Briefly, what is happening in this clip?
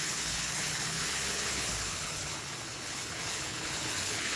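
Hyundai iLoad's 2.5-litre four-cylinder turbodiesel running, blipped up from idle several times so the revs rise and fall in repeated swells. The engine is being tested, and the wreckers judge it good.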